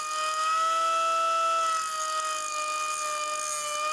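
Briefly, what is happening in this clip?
3-inch cut-off tool with an abrasive metal-cutting disc running at full speed, grinding the head off a steel roller-chain pin. A loud, steady high whine that sags slightly in pitch a few times as the disc bites into the pin.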